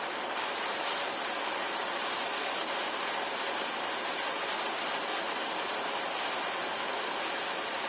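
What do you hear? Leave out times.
Steady road and wind noise inside a moving car, an even hiss that holds at the same level throughout.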